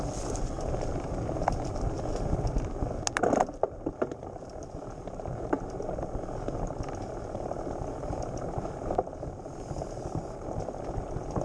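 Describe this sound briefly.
Mountain bike ridden over a rough dirt and gravel trail, heard from a handlebar-mounted camera: a steady rumble of tyres on the ground and frame rattle.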